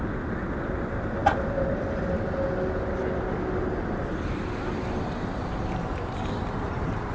Wyszynskiego, Szczecin, Poland
City center ambiance.